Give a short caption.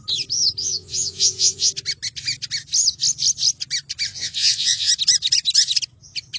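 Female olive-backed sunbird calling: long runs of fast, high, thin twittering notes, broken by single sharp chirps and short pauses. It is the excited call of a hen in breeding condition calling for a male.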